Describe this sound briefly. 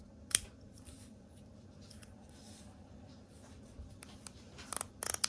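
Small mechanical clicks and rubbing from a vintage Auto Chinon 35mm M42 lens being worked in the hands as its aperture opens and closes.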